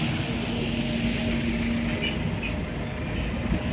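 Red London double-decker bus passing close by and pulling away, its steady engine hum dying away about two seconds in as it moves off.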